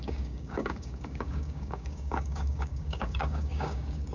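A few faint, scattered light taps and clicks from handling of the plastic planter pockets and plants, over a low steady rumble.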